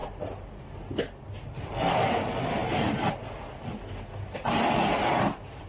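Carpet rubbing and scraping as it is pressed and worked into the edge by hand, in two stretches of about a second each, with a single click about a second in.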